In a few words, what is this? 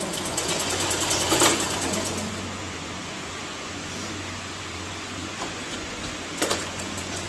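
sewing machine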